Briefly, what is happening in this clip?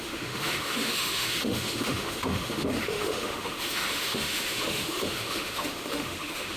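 Water running or splashing steadily.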